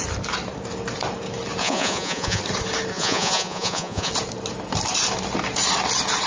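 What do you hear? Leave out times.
Foil trading-card packs crinkling and a cardboard box rustling as the packs are handled and pulled out of the box, in irregular crinkles and rustles with a few light taps.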